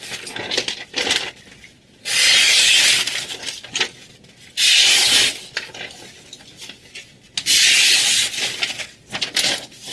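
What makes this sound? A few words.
paper cutting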